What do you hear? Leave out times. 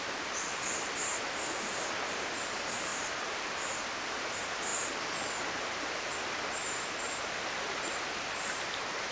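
Steady rush of flowing river water.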